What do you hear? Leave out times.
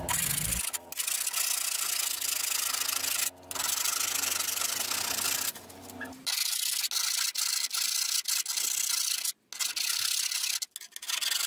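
Steel clamp bar being scraped with an abrasive, likely to clean the burrs from its freshly cut holes.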